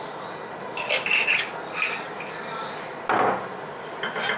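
Kitchen clatter of dishes: a few light clinks, then one loud knock with a short ring about three seconds in as a glass olive-oil bottle is set down on the stainless-steel counter, and a few small clicks near the end.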